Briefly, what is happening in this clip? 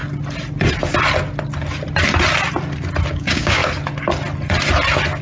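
Metal spoon stirring seasoned raw chicken pieces in a bowl: irregular wet scraping with sharp clinks of the spoon against the bowl.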